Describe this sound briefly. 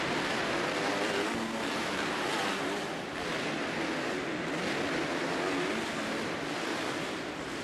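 Several motocross bikes racing round an indoor dirt track, their engines revving up and down as they ride, heard inside the arena hall.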